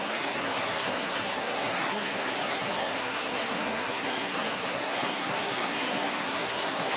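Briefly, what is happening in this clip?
Rushing creek water pouring over rocks in shallow rapids close by, a loud, steady rush of white water.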